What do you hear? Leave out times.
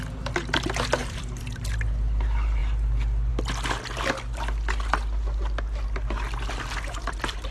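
Water running and splashing as baby milk bottles and utensils are washed by hand, with scattered small knocks and clatter of plastic.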